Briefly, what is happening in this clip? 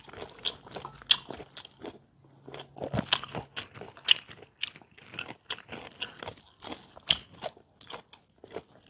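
A person biting and chewing mango slices with bagoong: a dense, uneven run of sharp crisp bites and wet mouth sounds.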